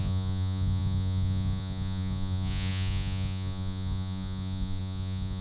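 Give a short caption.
Cicadas droning in a steady, high-pitched chorus over a low, steady rumble.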